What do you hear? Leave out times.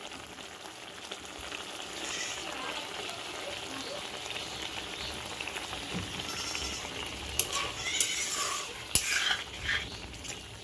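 Leafy greens and prawns sizzling steadily in a steel kadai, with a metal spatula stirring and clinking against the pan a few times.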